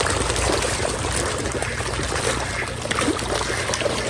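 Water churning and splashing as a dense crowd of large fish jostles at the surface for floating popcorn, a steady patter of many small splashes.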